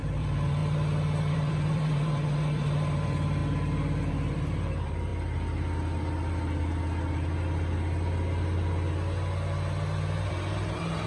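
Megalodon monster-truck ride vehicle's engine running with a steady low drone as it drives, settling to a lower note about three and a half to four and a half seconds in.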